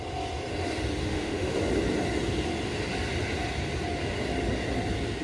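Kotoden 1200-series four-car electric train running past on the rails, its wheel-and-rail rumble loudest about one and a half to two and a half seconds in and fading as it goes by. A level-crossing alarm dings repeatedly underneath.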